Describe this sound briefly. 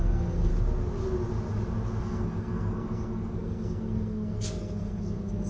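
A bus engine idling steadily, heard from inside the bus while it waits at red traffic lights.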